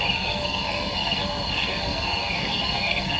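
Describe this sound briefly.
Rural field ambience: insects trilling steadily in a pulsing rhythm.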